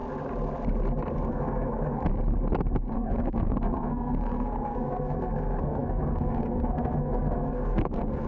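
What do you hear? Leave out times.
Riding noise on a camera carried on a moving bicycle: a steady deep rumble of wind and road on the microphone, with wavering tones and a few short knocks.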